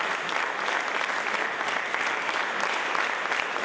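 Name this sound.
applause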